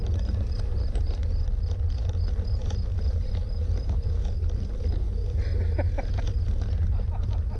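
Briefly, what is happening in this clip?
Steady wind buffeting and low rumble on the microphone of a camera carried along on a mountain bike over a dirt track.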